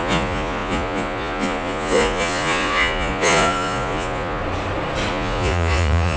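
Stainless steel plate clinking and scraping against the rim of a steel pot as it is handled, lifted and turned over, with a few sharper metal knocks, the loudest about one and a half and three seconds in.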